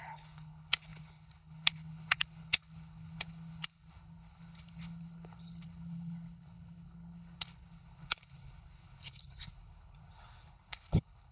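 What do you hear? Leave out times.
Flint knapping: a copper-tipped billet strikes the edge of a large stone biface, knocking off flakes.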